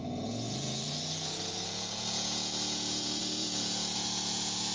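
Turbocharged car engine accelerating hard, heard from inside the cabin: the revs climb from about half a second in, hold, dip about three and a half seconds in and drop sharply near the end. A loud rushing hiss comes in with the acceleration and stays over the engine.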